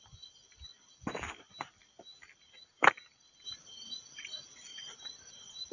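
Crickets chirping in a steady, high, even trill, with a few short knocks and thumps over it, the loudest about three seconds in.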